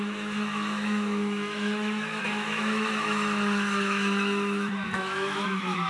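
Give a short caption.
Hatchback car spinning donuts: its engine is held at steady revs with brief dips and recoveries a few times, under a continuous squeal of spinning tyres.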